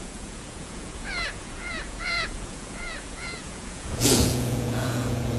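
A bird calling five times in quick succession over a steady background hiss. Near the end a sudden loud swell of noise brings in a low, steady hum.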